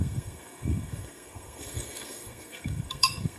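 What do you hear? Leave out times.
A person chewing and eating meatball soup with sweet corn, in irregular mouthfuls.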